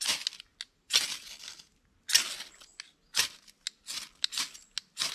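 Knife spine scraped hard down a ferrocerium rod over tinder: about ten sharp rasping strikes, the last few quicker and shorter. Near the end the tinder catches alight.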